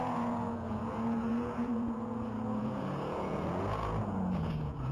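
Several rear-wheel-drive banger racing cars' engines revving hard together. About three seconds in, one engine's note drops in pitch as a car passes close by while another climbs.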